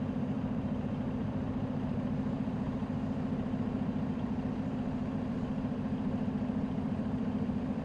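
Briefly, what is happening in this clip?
Steady drone of a Freightliner Cascadia semi truck's diesel engine, heard from inside the cab.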